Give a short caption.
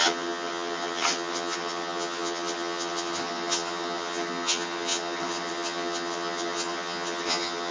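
Small clicks and taps of sheet-metal pieces being handled over a faint steady hum.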